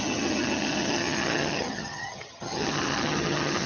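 Ryobi pressure washer running steadily, motor hum and water jet spraying. About two seconds in, the machine drops out with a falling pitch, then cuts back in at full level half a second later.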